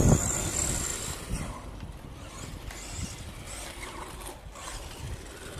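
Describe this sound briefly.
A Subotech BG1518 1/12-scale RC truck driving on asphalt.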